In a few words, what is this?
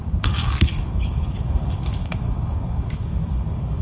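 longbow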